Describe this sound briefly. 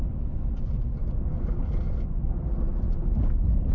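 Steady low rumble of a car's engine and tyres on the road while driving, heard from inside the cabin.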